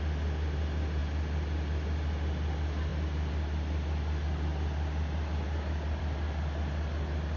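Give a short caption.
Diesel passenger train at a station platform, its engine running with a steady low drone.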